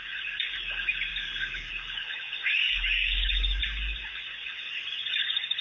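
African wild dogs twittering and squealing: a dense run of short high-pitched chirping calls from the pack, loudest about two and a half seconds in.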